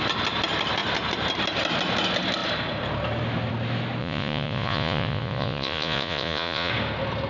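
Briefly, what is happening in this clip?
Construction-site noise: a machine engine running steadily at a low hum, with scattered knocks and clatter over a general din.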